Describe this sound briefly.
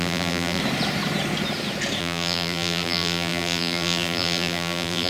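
Outdoor ambience of an animal calling.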